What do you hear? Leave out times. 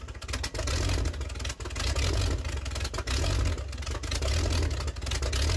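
Engine of a single-engine modified pulling tractor running on its cracked open exhaust pipes, first start after sitting two years. It is loud and rough.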